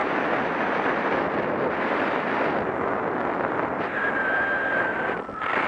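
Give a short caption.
Wind buffeting a Contour ROAM2 action camera's microphone: a steady rushing roar.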